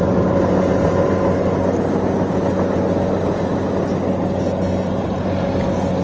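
A steady machine drone, a low hum with fainter higher tones above it, unchanged throughout.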